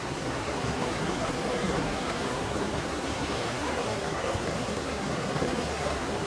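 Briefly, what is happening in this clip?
Steady rushing noise of wind and sea water on a ferry at sea, with a low buffeting rumble underneath.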